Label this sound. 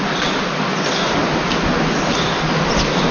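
pigeon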